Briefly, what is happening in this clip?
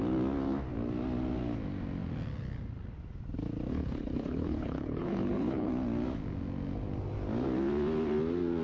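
Motocross bike engine heard from the rider's helmet camera, revving up and falling back again and again as it is ridden around the track.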